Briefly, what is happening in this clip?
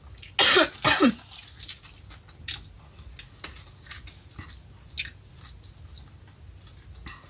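People chewing and biting into sandwiches close to the microphone, with small crunchy, clicky mouth sounds throughout.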